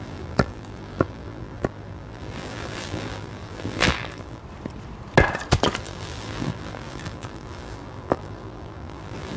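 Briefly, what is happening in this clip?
Axe blows splitting a log on a chopping block.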